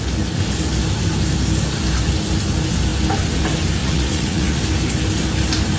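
Food sizzling steadily in a frying pan on a gas stove, with a few light clicks of a utensil against the pan in the second half.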